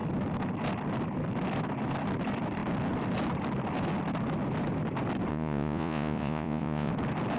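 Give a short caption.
Loud, steady wind buffeting and rumble on the microphone of a camera riding on a mountain bike over a rough dirt trail, with the rattle and jolting of the ride mixed in.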